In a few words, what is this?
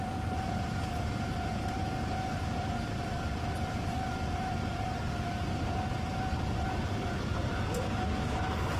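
electric train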